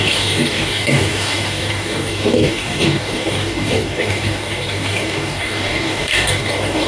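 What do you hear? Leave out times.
Slotted spatula stirring a watery potato gravy in a nonstick pan: faint sloshing of liquid with a few light clicks of the spatula against the pan.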